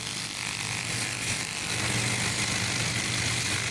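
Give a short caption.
Handheld fiber laser cleaner (SUP22C system) stripping rust off a steel square tube.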